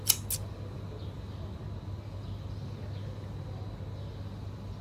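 Steady outdoor background noise by a hotel pool, mostly low rumble, beginning just after two sharp clicks a quarter second apart.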